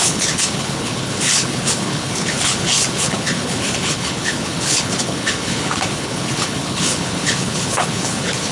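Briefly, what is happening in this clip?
Hands handling and smoothing a sheet of decorative paper: intermittent short rustles and rubbing strokes as it is laid and pressed down onto a journal page.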